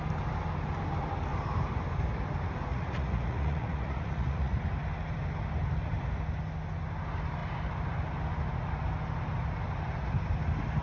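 Tanker semi-truck driving on the road: a steady low engine drone with even road and tyre noise.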